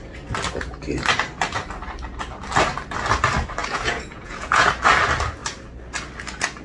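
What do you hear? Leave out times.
Plastic wrapping crinkling and rustling as it is peeled off a takeout tteokbokki container by hand, in irregular bursts of crackles.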